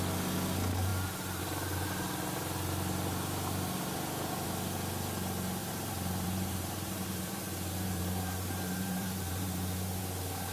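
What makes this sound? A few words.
motorcycle engine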